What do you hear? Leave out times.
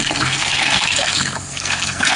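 Water sloshing and splashing in a tank as a plastic colander is dipped in and lifted out with crucian carp, water trickling back through its holes, with a few knocks against the plastic.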